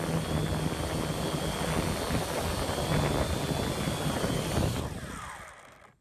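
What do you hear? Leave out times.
Quadcopter drone's electric motors and propellers running right next to the microphone, a steady buzzing whine over a rush of air.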